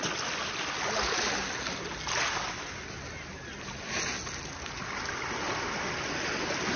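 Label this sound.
waves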